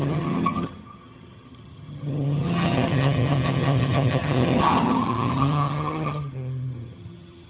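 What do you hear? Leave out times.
Ford Fiesta ST's 1.5-litre turbocharged three-cylinder engine heard at the exhaust under launch control: revs held steady with rhythmic popping, rising and falling away.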